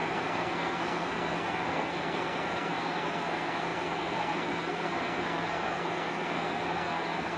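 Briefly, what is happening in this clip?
KiHa 185 series diesel railcar standing with its engine idling: a steady, unchanging drone with a constant low hum.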